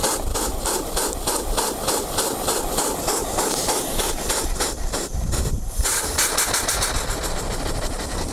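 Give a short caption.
Homemade steam motorcycle's steam engine warming up.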